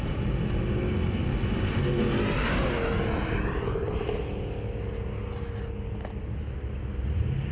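A car drives past with its engine running, loudest about three seconds in, and its engine note drops as it moves away.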